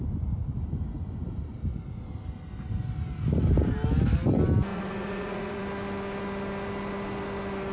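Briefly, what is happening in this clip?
Electric RC plane's 2212 1400KV brushless motor and 8x6 propeller heard from a camera mounted on the plane.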